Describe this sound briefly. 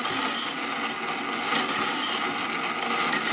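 Super 8 film projector or transfer machine running.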